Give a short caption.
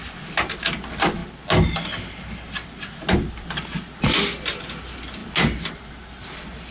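A graphics card being fitted into a desktop computer's steel case: a string of irregular sharp clicks and knocks as the card is seated in its slot and its bracket is set against the case.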